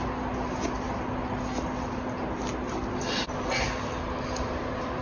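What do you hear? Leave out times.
Knife cutting partly frozen salmon into cubes on a plastic cutting board: a few faint taps and slices.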